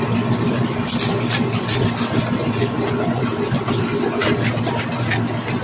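Meat frying in a pan, with scattered pops and crackles over a steady low hum.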